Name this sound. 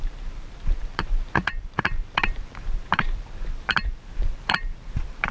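horse hooves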